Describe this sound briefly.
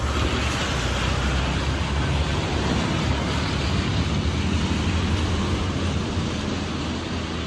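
Wind rumbling on a phone microphone over a steady rush of heavy rain and fast-flowing floodwater.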